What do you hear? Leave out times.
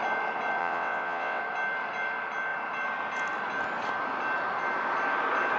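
Railroad grade crossing warning bell ringing in a steady repeating pattern over the continuous rumble of an approaching freight train.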